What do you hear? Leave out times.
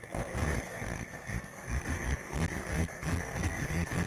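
Racing quad (ATV) engine, heard from a helmet camera, revving in short uneven blips that grow louder.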